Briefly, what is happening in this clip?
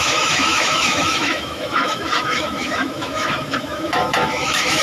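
A metal ladle scraping and clanking against a wok while noodles sizzle as they are stir-fried.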